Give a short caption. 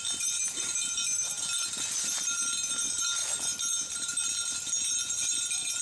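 Beagles baying and yelping.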